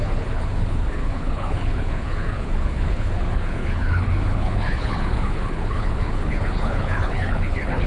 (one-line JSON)
{"title": "湯圍溝溫泉公園, Jiaosi Township - Small Square", "date": "2014-07-21 20:05:00", "description": "Tourist, Traffic Sound, Various shops sound\nSony PCM D50+ Soundman OKM II", "latitude": "24.83", "longitude": "121.77", "altitude": "17", "timezone": "Asia/Taipei"}